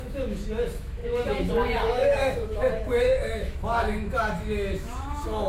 in the Park, Traffic Sound, Hot weather, A group of tourists being brewed coffee and a chat
Suao Township, Yilan County, Taiwan, 28 July